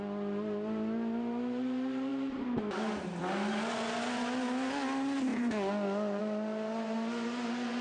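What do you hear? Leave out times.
Honda Civic rally car's four-cylinder engine at high revs, its pitch climbing and dropping again and again through gear changes and lifts for corners. Heard as several separate passes joined by abrupt cuts.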